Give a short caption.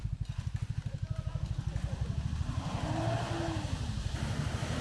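Off-road 4x4 engines revving up and easing off as the vehicles push through deep mud, over a steady low engine rumble.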